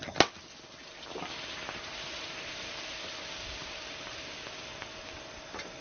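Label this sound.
sizzling lava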